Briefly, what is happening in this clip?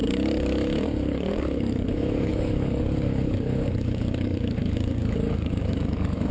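Dirt bike engine being ridden along a trail, its revs climbing and dropping over and over with the throttle and gear changes, with a few brief lifts off the throttle.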